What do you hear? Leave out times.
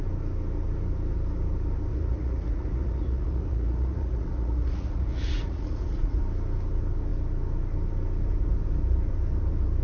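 Steady low background rumble with a faint hum, and a few faint brief scratches and clicks.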